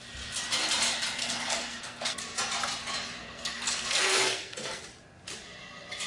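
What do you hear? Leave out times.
Uneven clattering and rustling of work in a snack-factory production line.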